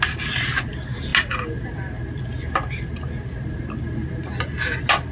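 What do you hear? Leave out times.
Knife and fork cutting grilled squid on a ceramic plate.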